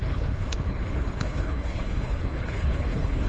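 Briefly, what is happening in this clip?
Wind rushing over the microphone of a camera on a moving bicycle, with tyres rolling on asphalt and occasional faint ticks.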